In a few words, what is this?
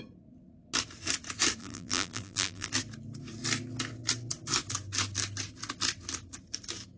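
kitchen utensil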